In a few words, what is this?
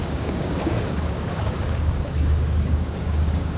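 ocean waves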